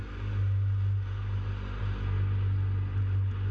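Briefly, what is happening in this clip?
Jet boat engine running hard under way, over a steady rushing hiss of water and wind.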